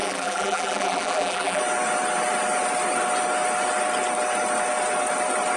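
A machine running steadily with a constant whine, over an even rushing hiss.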